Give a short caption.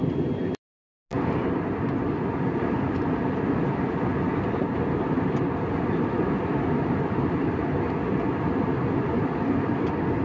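Steady cabin noise of a jet airliner in flight, the engine and air rush heard from a window seat.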